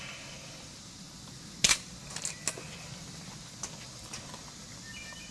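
Steady low background hum with a few sharp clicks: one strong click about one and a half seconds in and two fainter ones within the next second.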